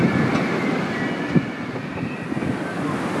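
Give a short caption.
Wind buffeting the microphone and water rushing along a sailing yacht's hull and wake as it runs fast through breaking seas.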